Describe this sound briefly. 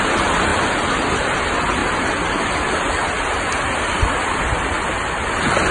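Gentle surf washing up on a sandy beach.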